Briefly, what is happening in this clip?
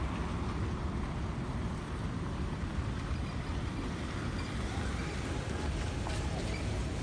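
Road traffic on a busy road: a steady rumble of engines and tyres.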